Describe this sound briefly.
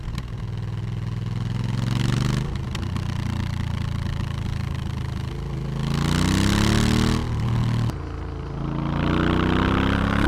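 Aprilia Shiver 900's 90-degree V-twin engine heard on board while riding.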